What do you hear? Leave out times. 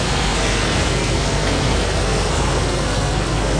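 Steady, even hiss of noise with no changes or distinct events.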